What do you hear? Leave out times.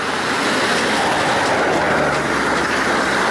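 EP20 dual-current electric locomotive and its Strizh (Talgo) passenger cars passing at high speed.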